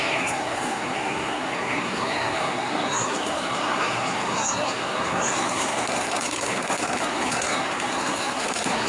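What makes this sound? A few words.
bird bathing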